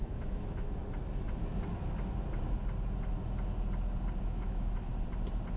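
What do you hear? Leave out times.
Semi truck's diesel engine and road noise running steadily at highway speed, a continuous low rumble with a steady engine hum.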